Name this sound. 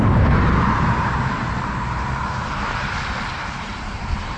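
engine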